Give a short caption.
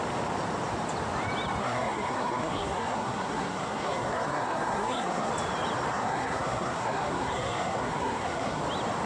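Steady open-air background noise with scattered short bird chirps and calls.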